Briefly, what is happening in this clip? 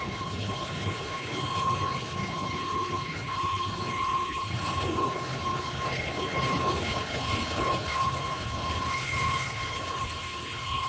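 Makita cordless battery leaf blower running steadily to blow snow off a wooden deck: a constant high electric whine over the rush of air.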